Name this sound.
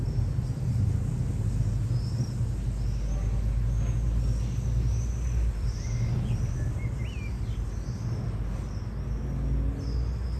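birds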